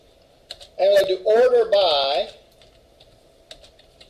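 Typing on a computer keyboard, with scattered separate key clicks. About a second in, a short burst of voice lasting about a second and a half is the loudest sound.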